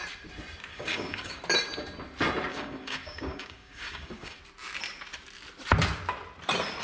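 A heavy knobby tire with its run-flat insert being worked off a steel bead-lock rim: rubber scraping and knocking against the rim and press in irregular bumps, with a heavy thump about five and a half seconds in as the tire comes down.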